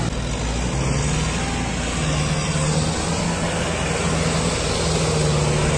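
Tractor diesel engines running hard under load while one tractor tows the other out of deep mud: a steady drone whose pitch steps up and down a few times.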